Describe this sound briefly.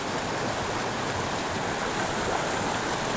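Small mountain creek rushing steadily over a rocky cascade into a clear pool.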